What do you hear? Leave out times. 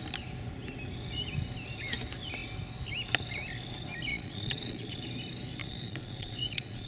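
Outdoor field ambience.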